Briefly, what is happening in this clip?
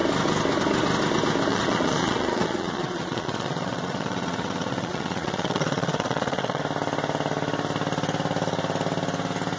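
1975 Gilson Hydro-16 garden tractor engine running steadily, a little rough and vibrating, not yet fully warmed up on old, stale gas.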